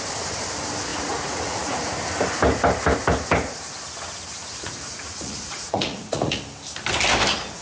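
Five quick knocks on a wooden door about two and a half seconds in. A few seconds later come softer clicks and handling sounds, then the door's latch and the door opening near the end.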